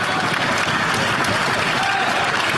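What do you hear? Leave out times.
A roomful of seated parliamentarians applauding, with voices mixed in.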